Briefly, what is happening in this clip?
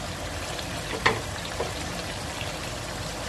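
Chicken, tomato and green chillies sizzling steadily in a non-stick frying pan.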